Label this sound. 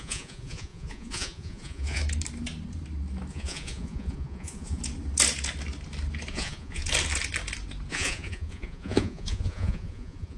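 plastic packaging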